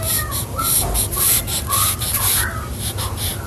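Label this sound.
pencil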